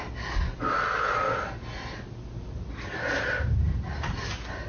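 A woman's faint, effortful breathing during chair tricep dips: a long breath out about a second in and a shorter one just after three seconds.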